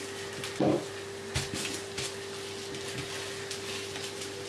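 Cling film being smoothed out on a table, with the film's cardboard roll knocking on the tabletop: a sharp knock about a second in, a softer one shortly after, and faint rustling and ticks. A steady hum runs underneath.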